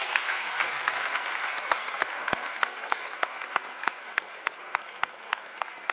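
Audience applauding, the crowd's clapping tapering off gradually, while one pair of hands close by keeps clapping steadily at about three claps a second.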